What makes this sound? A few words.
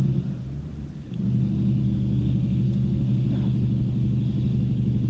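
rumble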